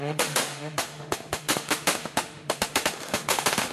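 Car engine held on a two-step launch-control rev limiter at steady revs, its exhaust firing rapid, loud pops and bangs that come faster after about three seconds in.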